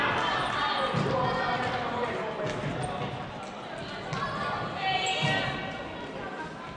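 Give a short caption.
Shouted calls from players and coaches echoing in a sports hall during a floorball game, with short knocks of sticks and ball and footsteps on the court floor.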